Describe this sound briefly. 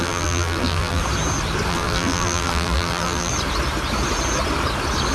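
Steady rushing of river water, with a low rumble underneath.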